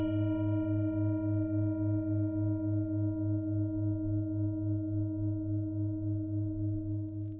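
A single struck bell tone sounding suddenly just after the start, ringing on with a slow, even pulsing waver of about four beats a second and fading only slowly.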